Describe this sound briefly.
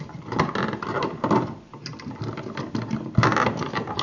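Stiff electrical wires rustling and scraping as they are folded and pushed into a wall box, with many small clicks and knocks of plastic switch bodies and metal mounting straps.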